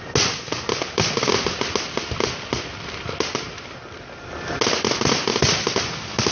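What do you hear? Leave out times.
Aerial fireworks display: a dense, continuous barrage of sharp shell bursts and crackling.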